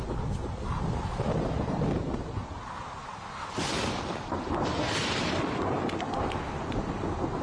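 Thunder rumbling, with a sudden louder peal about halfway through.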